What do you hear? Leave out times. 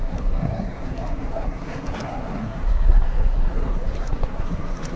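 A steady mechanical hum at an unchanging pitch, with some low rumbling.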